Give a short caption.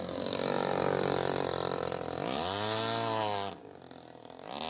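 A homemade RC speedboat's Japanese 23cc two-stroke brush-cutter engine, revved hard and eased off several times so the whine climbs and falls in surges.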